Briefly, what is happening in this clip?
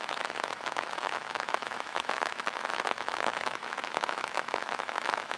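Steady rain falling on the water of a drainage ditch, a dense, even patter of drops.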